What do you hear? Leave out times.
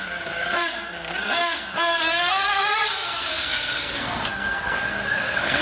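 Small nitro RC buggy engine on high-speed passes: a high-pitched whine that climbs as it accelerates and drops back, over and over.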